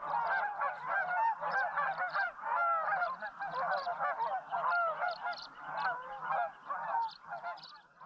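A flock of geese honking, many calls overlapping; it starts suddenly and thins out near the end.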